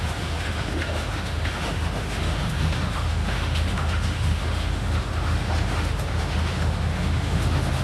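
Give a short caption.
A group of pigs chewing and crunching chopped green vegetables: a dense, steady patter of small clicks and smacks.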